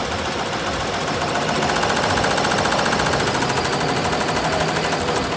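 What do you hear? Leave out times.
SWF two-head multi-needle embroidery machine stitching, its needles going up and down in a fast, even rhythm of strokes.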